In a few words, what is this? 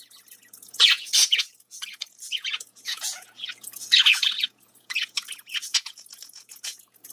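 budgie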